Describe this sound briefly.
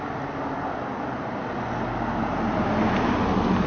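Fire trucks driving past.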